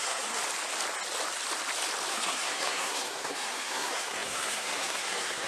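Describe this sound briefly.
Wind buffeting the microphone over the rush and splash of choppy water along a sailing yacht's hull as it moves under way.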